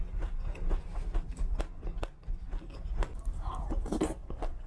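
Close-miked eating of a spoonful of mixed seeds, mostly sesame: many sharp crackly clicks as the seeds are chewed, with a louder mouthful a little after four seconds, over a low steady hum.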